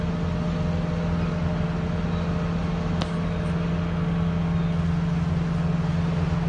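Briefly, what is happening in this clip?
Steady low machinery drone.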